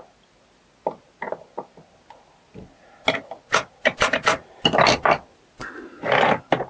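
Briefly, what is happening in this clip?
Old mortise door lock being worked by hand.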